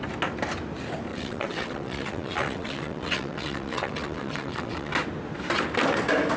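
Skateboard wheels rolling on concrete pavement: a steady rumble with sharp clacks about once a second as the wheels cross sidewalk seams, and louder clattering near the end.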